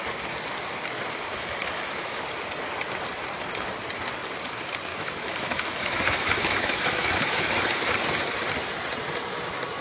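Lionel O-gauge passenger cars rolling over three-rail track: a steady rumbling run with occasional clicks at the rail joints. It grows louder for a few seconds about six seconds in.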